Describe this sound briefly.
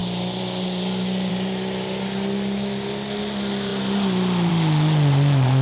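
Pro Street diesel pickup pulling the sled at full throttle, its engine held at steady high revs.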